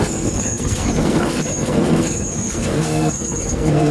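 Mitsubishi Lancer Evo VII rally car heard from inside the cabin: its turbocharged four-cylinder engine running hard on a gravel stage, the note shifting and breaking off briefly as the driver changes gear or lifts, over a rough rumble of gravel under the car. A thin high whistle comes and goes four times.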